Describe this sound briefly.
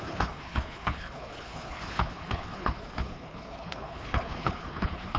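Steam locomotive approaching with a hiss of steam that grows louder.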